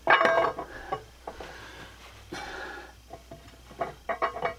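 Cummins ISX single-cam camshaft being slid by hand out of its bore, its lobes and journals scraping and knocking against the cam bearings and block: a loud scrape about half a second in, then a run of quick knocks near the end.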